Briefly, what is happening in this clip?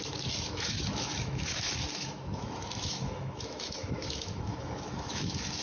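Clear plastic packaging bag crinkling and rustling as it is handled, in irregular crackles.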